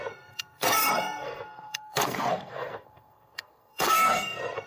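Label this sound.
pistol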